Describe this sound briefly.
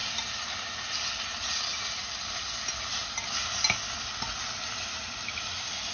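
Chunks of pork sizzling steadily as they sear in hot oil in a pot.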